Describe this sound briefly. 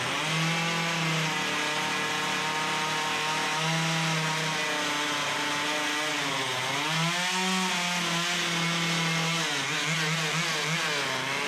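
Stihl two-stroke chainsaw running at high revs while carving lines into a log.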